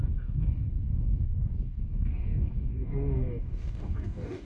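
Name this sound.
fish splashing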